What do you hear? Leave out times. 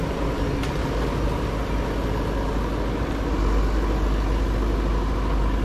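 Motor vehicle engine running steadily with a low, even hum.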